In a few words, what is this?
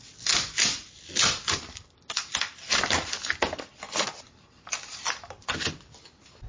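plastic containers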